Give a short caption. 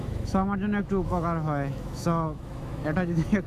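A voice talking in short phrases over the low, steady rumble of a motorcycle being ridden through traffic.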